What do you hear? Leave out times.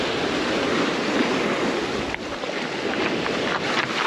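Sea waves washing and breaking against the jetty's rocks, with wind buffeting the microphone.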